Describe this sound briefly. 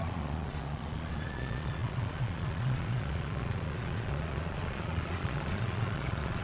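Steady low outdoor rumble with a few faint, brief high squeaks over it.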